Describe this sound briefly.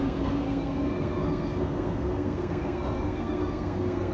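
Train running through a station.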